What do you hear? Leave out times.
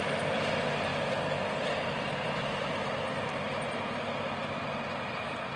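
John Deere 9RX four-track tractor's diesel engine running under load as it pulls a V-Ripper subsoiler through the field, with a broad rushing noise over the engine.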